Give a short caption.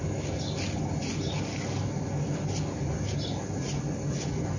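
Low steady hum of an aquarium pump.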